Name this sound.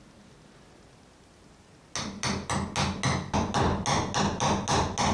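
drill, hammer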